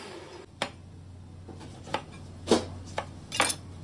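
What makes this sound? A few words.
blender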